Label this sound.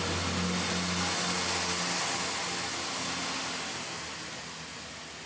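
diesel train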